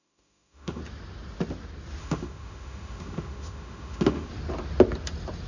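About a second of dead silence, then quiet room tone with soft, irregular knocks every half-second to a second, the loudest ones in the second half.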